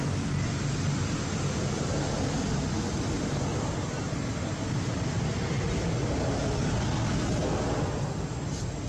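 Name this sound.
vehicle engine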